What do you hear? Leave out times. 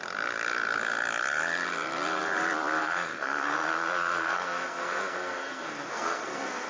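Dirt bike engine, heard from a camera mounted on the bike itself, revving up and down continuously as the rider throttles and shifts around the track.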